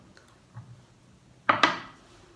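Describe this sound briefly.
Four sharp knocks and clatters of household objects being handled and set down.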